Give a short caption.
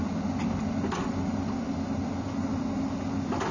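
Hyundai 220L crawler excavator's diesel engine running steadily under working load, with scattered knocks and scrapes from the bucket digging into rocky soil.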